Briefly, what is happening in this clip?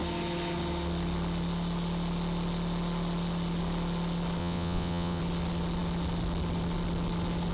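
XLPower 520 RC helicopter heard from its onboard camera.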